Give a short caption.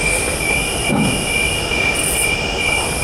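Crickets chirping in a steady, evenly pulsing high trill, with a higher insect buzz that comes and goes in stretches. A few sharp knocks cut through.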